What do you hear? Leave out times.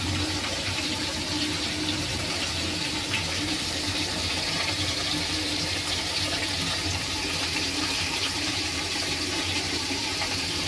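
Fish pieces frying in hot oil in a kadhai, a steady sizzling hiss.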